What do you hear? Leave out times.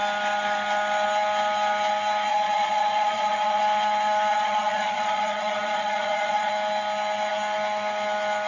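Countertop blender running steadily at speed, blending green kiwi and spinach juice.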